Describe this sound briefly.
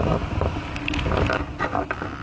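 Wind rushing over the microphone in free flight, a steady low rumble with scattered clicks.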